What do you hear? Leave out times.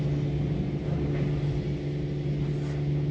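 Automatic car wash heard from inside the car's cabin: a steady low mechanical hum under water spraying and splashing against the car's body and windshield.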